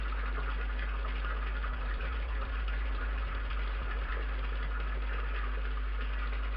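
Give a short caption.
A steady low electrical hum with a hiss over it, unchanging throughout. This is the noise floor of a night-vision security camera's microphone.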